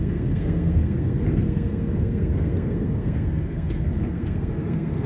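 Low, steady rumble inside the cabin of an Airbus A330-900neo rolling out on the runway after touchdown: engine noise and the landing gear running on the runway, easing slightly as the aircraft slows.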